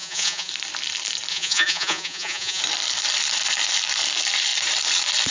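Hot oil in a kadai sizzling and crackling as curry leaves and ginger are dropped onto fried mustard seeds and chana dal. The sizzle grows louder and denser about two and a half seconds in.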